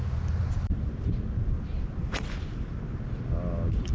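A golf club strikes the ball once: a single sharp crack about two and a half seconds in, over a steady wind rumble on the microphone.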